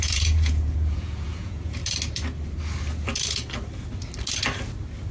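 Four short bursts of metallic clicking and rattling, about a second apart, from hand work on a Mini engine's crank and rocker gear as the engine is turned over to bring a valve to full compression.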